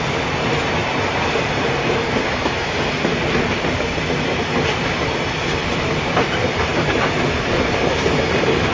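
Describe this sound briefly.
Loaded coal hopper wagons of a heavy-haul freight train rolling past close by: a steady rumble of steel wheels on rail with scattered clicks as they pass.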